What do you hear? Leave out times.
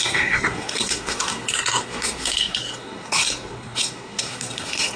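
Metal spoon clinking and scraping inside a small aluminium pot, in quick irregular strokes as it is stirred, with bursts of clinks coming and going.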